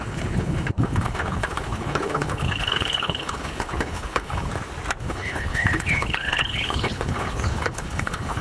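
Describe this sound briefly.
Steady rain falling on pine forest foliage and needle litter, a dense even patter of drops.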